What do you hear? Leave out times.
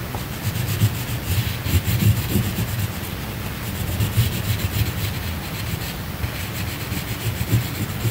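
Wax crayon scratching back and forth on paper in quick, faint strokes, over a low steady hum.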